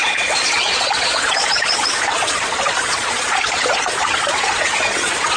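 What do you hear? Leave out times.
Steady trickling, water-like ambience full of fine crackles, with a few short bird calls now and then.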